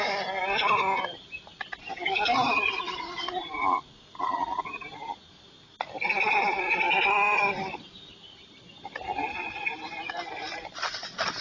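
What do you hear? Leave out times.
A downy white stork chick calling over and over.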